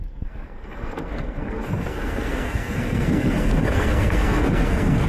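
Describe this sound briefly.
Trek Top Fuel mountain bike rolling over dirt singletrack: tyre and drivetrain noise mixed with wind on the camera's microphone.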